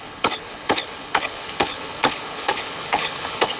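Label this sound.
digging chisel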